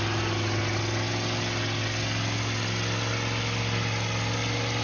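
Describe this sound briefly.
Engine of a lifted VW bus mud truck on paddle tires running hard at a nearly steady pitch as it churns through deep, thick mud.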